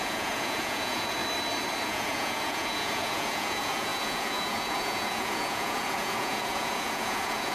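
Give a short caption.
Boeing 747-400 freighter's four turbofan engines running at low power as it taxis past, close by. A steady rushing hiss with a high, steady whine on top.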